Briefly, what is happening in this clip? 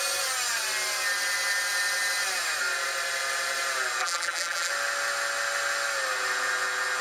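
Hardinge Omniturn lathe spindle running, its drive motor giving a high whine.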